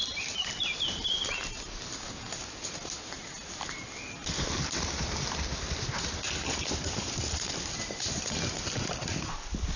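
A small bird chirping a few quick, high notes, then, from about four and a half seconds in, a run of sharp crackles and rustles as brown bears walk through leafy forest undergrowth.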